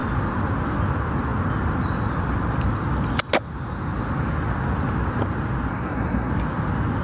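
Steady low outdoor background noise, broken by two sharp clicks and a brief dropout a little under three and a half seconds in.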